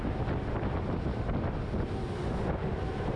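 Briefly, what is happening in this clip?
Boat running across the water, with wind buffeting the microphone over the engine and the water rushing past the hull.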